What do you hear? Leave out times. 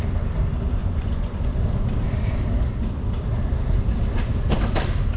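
Steady low rumble of wind on the microphone mixed with bicycle tyres rolling over a paved path, with scattered small clicks and ticks.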